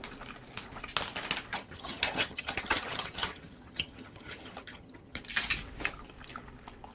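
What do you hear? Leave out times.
A person chewing and smacking mouthfuls of soy-marinated raw salmon and rice close to a microphone, in clusters of mouth noises with quieter pauses between.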